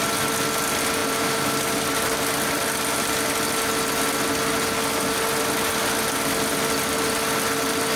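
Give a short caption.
Dazzini TCI 260 VH chain saw machine running steadily as its chain arm cuts into the rock, a constant whine over an even hiss.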